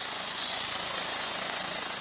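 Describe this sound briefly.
Eurocopter EC135 twin-turbine helicopter running on the ground, with a steady high turbine whine over the rotor noise.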